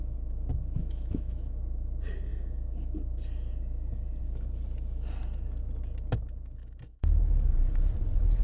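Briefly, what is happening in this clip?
Dacia Duster 4x4 with a 1.5 diesel, first heard from inside the cabin as a steady low engine and road drone.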